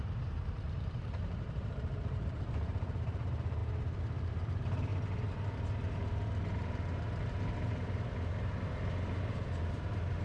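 Engine of a slow-moving vehicle running steadily, an even low drone with no change in speed.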